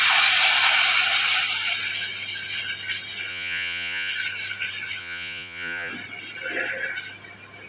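Curry leaves spluttering and sizzling in hot oil with garlic in a steel pot, a crackling hiss that is loudest as they go in and slowly dies down.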